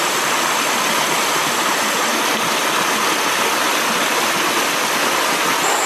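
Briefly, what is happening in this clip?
Steady, even rushing of flowing water.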